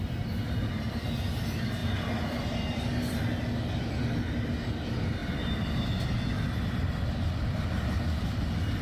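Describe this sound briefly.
Double-stack intermodal well cars rolling past close by: a steady, loud rumble and clatter of steel wheels on the rails.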